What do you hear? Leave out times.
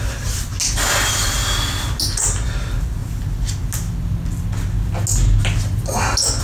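Voodoo floss rubber compression band being stretched and wrapped tightly around the upper arm and shoulder.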